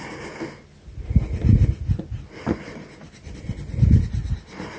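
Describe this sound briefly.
Coloured pencil shading on paper.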